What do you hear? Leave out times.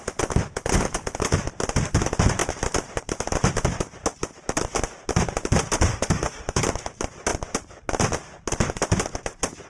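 Near-continuous rifle fire from a firing line, including a .308 M1A SOCOM II semi-automatic rifle close by, mixed with reactive explosive targets detonating downrange. Shots and booms overlap into a dense crackle, broken only by a few short lulls.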